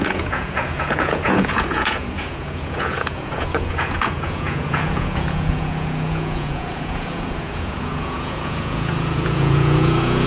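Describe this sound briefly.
Street traffic running in the background.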